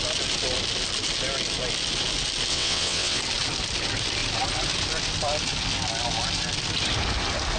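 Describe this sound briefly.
Rain on a moving vehicle mixed with road noise, heard from inside the vehicle.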